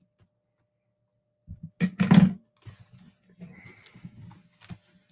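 A cardboard shipping box being handled and opened by hand: near silence at first, a loud short noise about one and a half seconds in, then faint scraping and rustling.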